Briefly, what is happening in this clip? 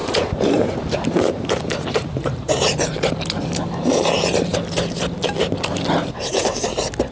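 Close-up eating sounds of a person chewing mouthfuls of rice soaked in hotpot broth, with short clicks of chopsticks against a porcelain bowl.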